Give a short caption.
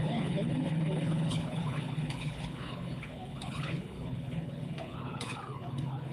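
A metal spoon stirring thick sauce-coated chicken wings in an aluminium wok. It scrapes and knocks against the pan.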